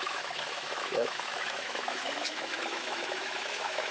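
Shallow creek water trickling steadily over gravel. A short voice sound comes about a second in.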